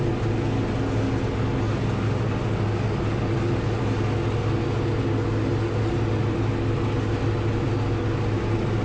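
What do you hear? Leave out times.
Farm tractor's diesel engine running steadily at constant speed, a loud even hum with no change in pitch.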